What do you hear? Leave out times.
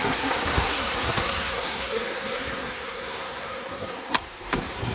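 A crowd of honeybees buzzing in a dense steady hum as they feed on an open tub of dry pollen-substitute powder.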